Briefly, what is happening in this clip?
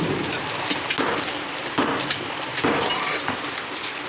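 A hand tool striking and breaking up an old concrete slab.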